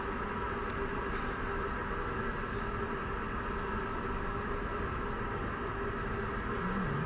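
Steady droning background noise of a large hall: an even rush with several held hum tones and a few faint ticks, unchanged throughout.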